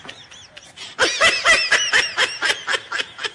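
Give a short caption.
Laughter.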